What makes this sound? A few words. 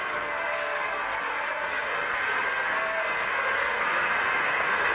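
applause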